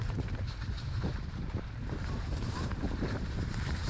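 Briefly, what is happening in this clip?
Wind buffeting the camera microphone while a mountain bike rolls along a dry dirt and leaf-litter trail, with tyre noise and frequent small clicks and knocks as the bike rattles over the rough ground.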